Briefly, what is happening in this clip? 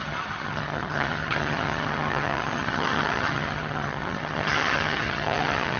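Ice hockey game in play in a rink.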